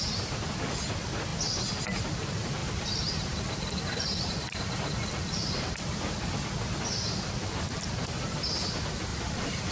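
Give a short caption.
A few sharp knife taps on a wooden chopping board while meat is sliced.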